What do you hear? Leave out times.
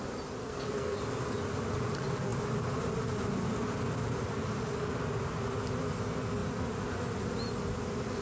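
Many honeybees buzzing steadily at the hive entrance, an even hum of wingbeats from a busy colony in full flight.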